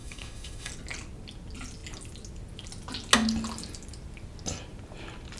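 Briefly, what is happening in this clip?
A fork clinking and scraping on a serving dish while it twirls sauce-coated Alfredo noodles, with small wet, sticky clicks from the pasta.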